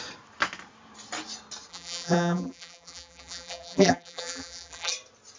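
Light metallic clinks and rattles as a tower CPU cooler's thin metal fin stack and a tape measure are handled and set down. A man briefly hums about halfway through.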